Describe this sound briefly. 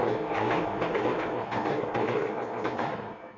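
Nankai Koya Line electric train crossing a steel girder railway bridge: a rumble that builds steadily as it approaches.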